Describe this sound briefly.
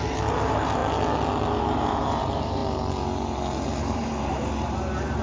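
Slingshot-class dirt-track race cars running in a pack around the oval.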